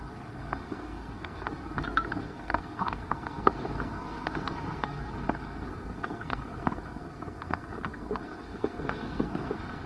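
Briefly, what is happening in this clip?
Airflow rushing past a hang glider in flight, heard as steady wind noise on the microphone with irregular gusty buffeting.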